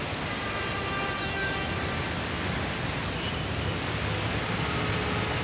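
Street traffic: bus and truck engines running with a steady low rumble under an even hiss.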